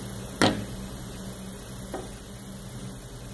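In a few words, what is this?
hum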